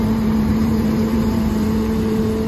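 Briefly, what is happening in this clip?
Street sweeper truck running at work along the gutter: a steady engine and blower drone with a constant low hum, over the scrubbing of its rotating gutter broom.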